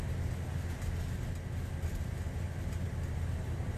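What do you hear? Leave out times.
ADL Enviro 400 MMC double-decker bus heard from inside the passenger saloon while under way: a loud, steady low drone of diesel engine and road noise.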